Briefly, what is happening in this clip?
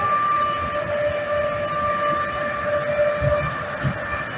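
Underground mine machinery running: a steady high whine with overtones that fades and returns, over a continuous low rumble.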